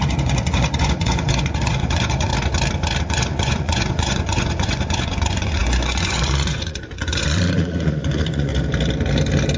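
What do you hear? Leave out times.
Cammed Chevrolet Camaro LS V8 held at high revs while doing donuts, with the rear tyres spinning.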